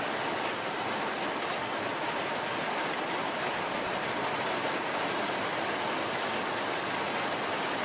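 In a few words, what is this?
rain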